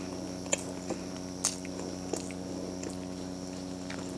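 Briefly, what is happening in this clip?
Close-miked chewing of a falafel.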